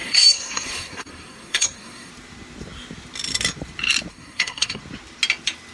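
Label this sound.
metal tapping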